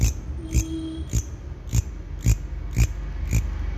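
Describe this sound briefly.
Katydid (long-horned grasshopper) calling.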